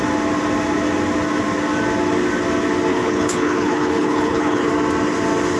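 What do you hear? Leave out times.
Tower crane machinery heard from inside the operator's cab as the crane slews: a steady mechanical hum with a few held tones and occasional faint clicks.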